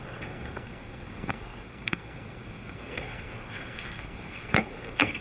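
Small metal pliers and chain being handled: a couple of faint ticks, then three or four short, sharp clicks near the end.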